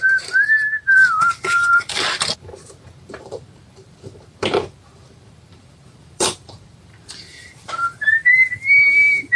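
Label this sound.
whistling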